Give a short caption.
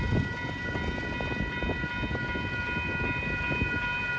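Railroad grade-crossing warning bells ringing steadily. Under them.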